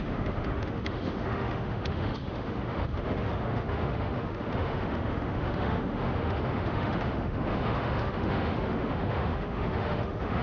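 Wind buffeting a bike-mounted action camera's microphone as a mountain bike rolls fast along a dirt track, with a steady low rumble from the tyres and frequent short rattling knocks from the bike.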